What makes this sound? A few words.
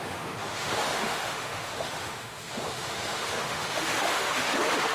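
ocean waves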